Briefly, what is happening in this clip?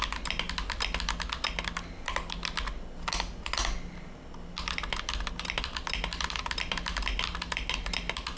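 Fast typing on a custom 60% mechanical keyboard with lubed, filmed Everglide Dark Jade linear switches on a brass plate in a Tofu 60 case, capped with PBT OEM blank keycaps: a dense, even stream of keystroke clacks.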